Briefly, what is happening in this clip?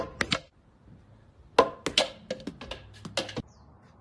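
A series of sharp knocks and smacks in three bunches.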